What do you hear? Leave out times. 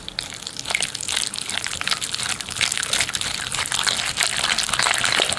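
Wire balloon whisk beating softened butter and egg in a glass mixing bowl.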